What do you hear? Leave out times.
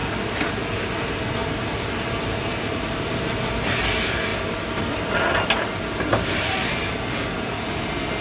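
Mori Seiki CL-20A CNC lathe running, its spindle and 8-inch power chuck spinning.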